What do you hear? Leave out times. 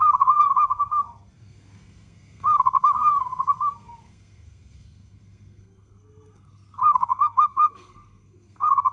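Local zebra dove (perkutut) cooing.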